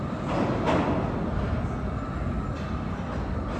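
Vintage 1960s Redbird subway cars running along the track in an underground station, pulling away with a steady rumble of wheels on rail, louder for a moment about half a second in.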